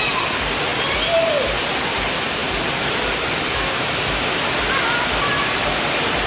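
Heavy monsoon rain pouring steadily onto a tiled courtyard, a dense even roar of falling water. Faint voices come through it briefly now and then.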